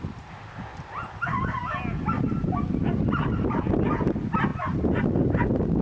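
Herding dog barking and yipping in quick, short calls as it works a group of steers, over a steady low rumble of wind on the microphone that starts about one and a half seconds in.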